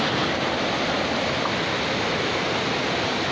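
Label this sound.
waterfall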